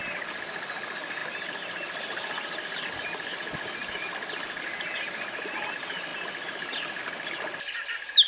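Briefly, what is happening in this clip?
Steady outdoor background hiss with a thin steady high tone and faint, scattered bird chirps.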